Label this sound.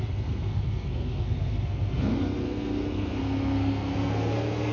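race truck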